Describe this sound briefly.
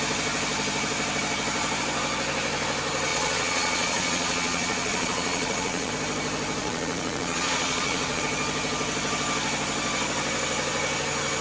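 Bandsaw mill running steadily, its drive giving a constant engine-like drone, with the hiss of the blade cutting through wooden boards as they are fed through.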